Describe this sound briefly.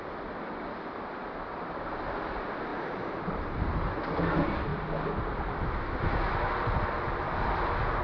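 Rushing water and a rider's body sliding through an enclosed body water slide tube.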